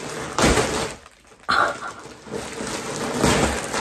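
Plastic mail-order parcel bag rustling and crinkling in several loud bursts as it is handled and opened to take out a jumper.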